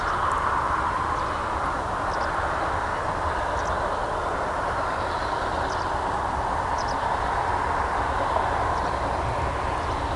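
A distant narrow-gauge steam locomotive working a train, heard as a steady rushing exhaust with a low rumble, with a few short bird chirps.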